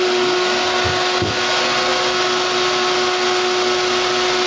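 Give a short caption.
Table-mounted wood router running with a steady high whine.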